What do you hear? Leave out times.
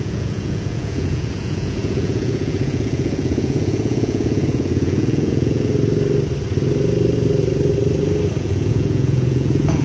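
Engines of armored police vehicles running in a convoy.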